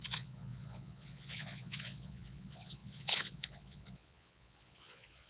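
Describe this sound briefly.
Night insects chirring steadily in one high continuous band.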